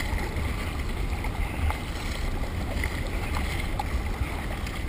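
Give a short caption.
Kayak paddle strokes: water swishing and dripping off the paddle blades in soft, uneven splashes, over a low steady rumble.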